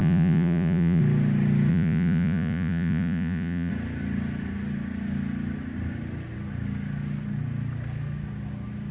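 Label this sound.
engine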